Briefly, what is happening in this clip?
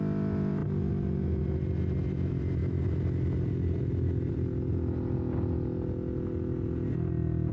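Yamaha MT-03's 321 cc parallel-twin engine through an SC-Project full exhaust, under way.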